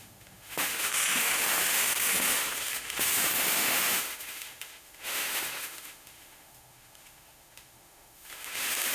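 Clear plastic bag around a pillow crinkling and crackling as the pillow is handled and turned, in two long stretches with a quiet pause between them.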